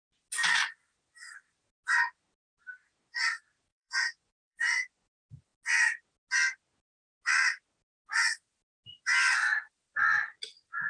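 A crow cawing over and over: a dozen or more short, harsh caws, roughly one every half second to second.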